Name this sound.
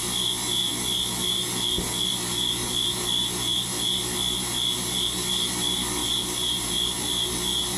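pulsing noise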